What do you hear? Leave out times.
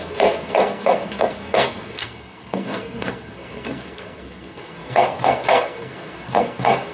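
Kitchen knife chopping red onion and tomatoes on a plastic cutting board: quick runs of sharp taps of the blade against the board, broken by short pauses.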